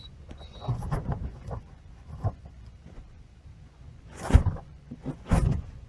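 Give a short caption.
Guinea pigs scurrying through wood-shaving bedding, a scattered rustling.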